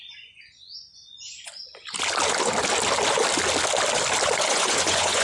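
A hand swishing and scrubbing in a basin of soapy, muddy water, starting about two seconds in and running on steadily.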